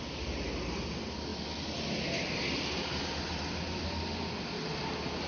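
Heavy road traffic passing close by: trucks and pickups with a steady low engine rumble, and tyre noise that swells as a vehicle goes past about two and a half seconds in.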